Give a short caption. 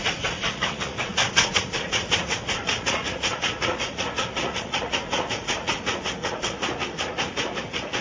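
Southern Pacific 4449, a GS-4 4-8-4 steam locomotive, working at speed with rapid, even exhaust beats from its stack.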